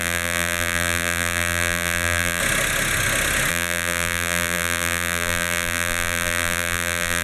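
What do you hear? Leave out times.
Alfa Romeo 159 2.2 JTS four-cylinder petrol engine (939A5000) idling steadily on an engine test.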